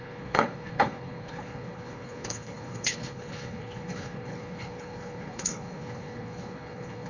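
Fingers rubbing cooking oil around the inside of an aluminium cake tin, with several sharp clicks and knocks of the metal tin. A steady hum runs underneath.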